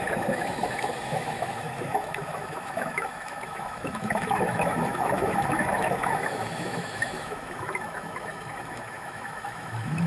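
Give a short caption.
Scuba divers' regulator breathing underwater, heard muffled through a GoPro's dome housing.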